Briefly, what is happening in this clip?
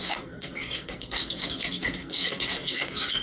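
Metal spoon beating an egg into oatmeal and banana batter in a bowl: fast, steady clinks and scrapes of the spoon against the bowl, with a few brief pauses.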